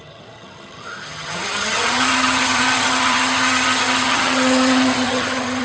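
A small hand-launched unmanned aircraft's propeller motor spinning up: a whine rises in pitch for about a second, then holds steady with a loud rushing hiss. Near the end the sound starts to fade as the aircraft is launched and flies off.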